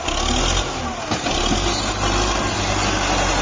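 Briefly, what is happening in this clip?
Belarus tractor's diesel engine running.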